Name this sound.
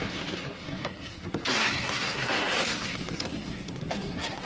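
fish splashing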